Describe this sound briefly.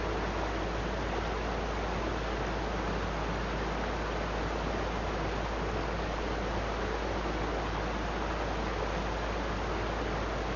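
Steady rushing noise, even and unchanging, with faint low tones underneath.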